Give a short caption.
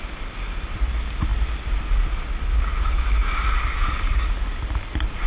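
Wind rumbling on the microphone of a skier's camera, with skis hissing and scraping over snow as the skier turns down the run.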